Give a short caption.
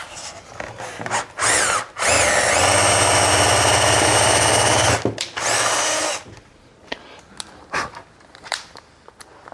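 Cordless drill-driver driving a screw through the back of a mitered trim corner.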